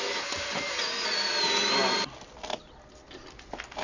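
An electric power tool runs steadily with a high whine that sags slightly in pitch, then cuts off about two seconds in; a few light knocks follow.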